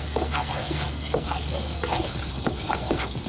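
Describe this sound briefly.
Raw jasmine rice and mashed garlic sizzling in hot olive oil in a metal saucepan, searing on high heat, while a wooden spoon stirs and scrapes the grains, giving many small irregular scrapes and taps over a steady sizzle.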